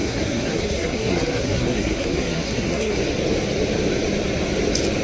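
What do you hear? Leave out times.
Steady low rumble of wind buffeting the microphone outdoors.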